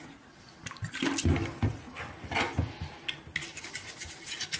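A few knocks and thumps, then, from a little past halfway, a razor scraper's blade scraping old putty off a wet porcelain sink in rapid, even strokes.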